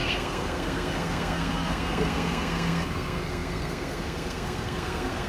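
Steady low rumble of engines on an airport apron beside a parked apron bus, with a faint steady hum.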